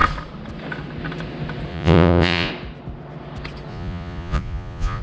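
A paint can thrown onto a plywood splitter lands with a single heavy thump a little over one and a half seconds in, followed by a couple of short, sharp clicks near the end.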